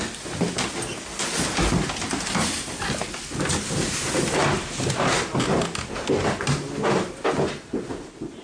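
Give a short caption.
Irregular knocks, clunks and shuffling footsteps of people moving through a small stone room, with a heavy door being handled among them.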